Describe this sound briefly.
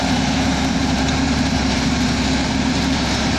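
Diesel engine of a Bomag tandem asphalt roller running steadily as it compacts fresh asphalt, a continuous low hum with a steady drone above it.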